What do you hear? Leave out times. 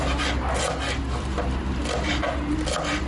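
Kitchen knife chopping fresh cilantro on a wooden cutting board: a steady run of strokes.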